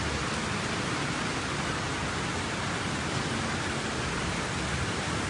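Steady hiss of heavy rain falling. Near the end a low rumble of thunder starts to rise.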